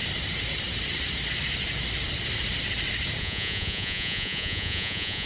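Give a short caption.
Summer night chorus of crickets and other insects: a steady, dense high trilling that never lets up, over a faint low rumble.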